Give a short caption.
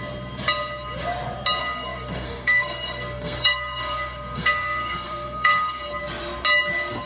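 Strasburg Rail Road steam locomotive No. 89.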